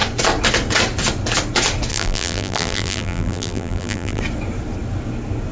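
Tarot cards being shuffled by hand: a quick run of crisp card clicks for about three seconds, thinning to a few faint taps.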